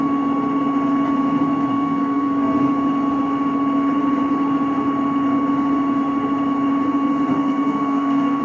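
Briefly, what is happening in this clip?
Stepper motor of a 3D zoetrope sculpture running steadily as it turns the drum of 3D-printed figures: an even mechanical hum with a low steady tone, a higher whine above it, and a whir.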